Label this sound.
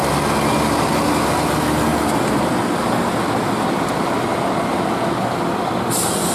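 street traffic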